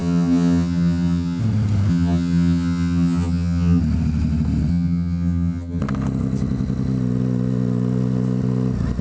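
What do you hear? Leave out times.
Motorcycle engine heard from the rider's seat over wind rush. Its pitch falls gradually, with a few small steps, as the bike slows down.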